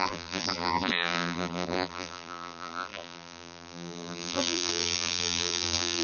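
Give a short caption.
Dog growling as it play-fights with a Siamese cat.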